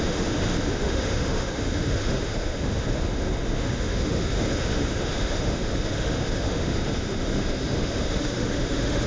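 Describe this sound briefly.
A motorcycle riding along at steady cruising speed: a continuous low rumble of engine and riding noise, with a few faint clicks in the latter half.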